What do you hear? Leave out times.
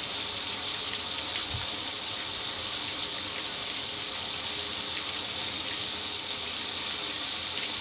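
Car wash water jets spraying steadily, a constant high hiss that does not let up.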